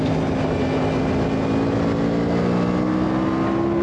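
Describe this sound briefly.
Track motorcycle's engine at racing speed, heard onboard.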